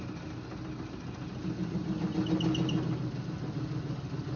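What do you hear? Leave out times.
Small metal lathe switched on and running steadily, its motor and drive humming as it turns a brass rod down in diameter.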